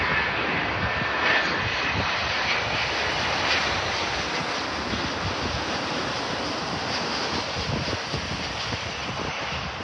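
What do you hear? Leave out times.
Rolls-Royce Trent 1000 jet engines of a Boeing 787 passing low overhead on final approach to land.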